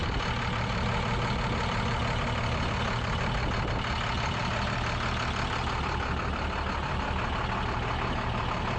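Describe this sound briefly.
International DT466 inline-six diesel engine of a 2005 International 4300 truck idling steadily.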